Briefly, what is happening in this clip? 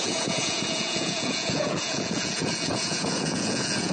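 Band saw running and cutting through pine boards, a steady dense whir and rasp.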